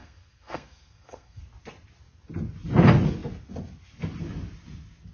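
A few light knocks, then a louder, longer thump with rustling about two and a half seconds in and a softer one after it: a person getting up and moving about in a room.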